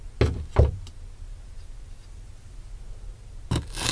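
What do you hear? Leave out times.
Metal scoop working in kinetic sand.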